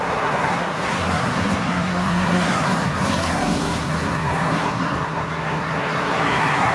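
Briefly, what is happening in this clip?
Road traffic passing close by: tyre noise swelling and fading.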